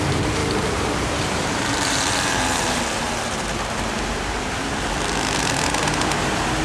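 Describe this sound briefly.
An engine running steadily under a heavy low rumble.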